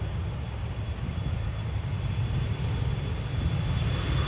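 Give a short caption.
Airbus A321 jet engines at takeoff thrust as the airliner rolls down the runway, over a deep rumble.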